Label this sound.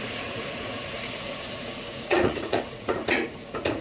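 pouring water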